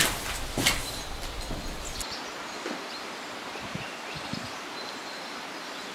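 A couple of footsteps on a hard indoor floor over a low hum. About two seconds in, it cuts to quiet outdoor ambience with a few faint footsteps on grass and light rustling.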